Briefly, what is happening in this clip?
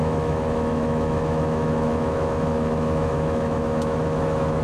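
Airbus A320's IAE V2500 turbofan engines heard from inside the cabin in flight: a steady drone with several constant tones over a steady rush of air.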